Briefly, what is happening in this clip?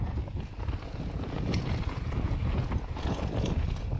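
Vitus Sommet full-suspension mountain bike riding down a dirt trail: wind buffeting the camera microphone over a low rumble of tyres on dirt, with frequent short knocks and rattles as the bike goes over bumps.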